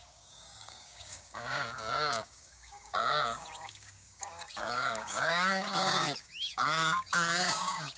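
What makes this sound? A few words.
goose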